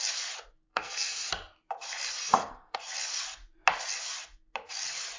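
Steel card scraper pushed across a curly maple board in six strokes, about one a second, each a scratchy hiss that opens with a sharp catch. It is cutting cleanly, leaving a smooth surface with no chip-out in the figure.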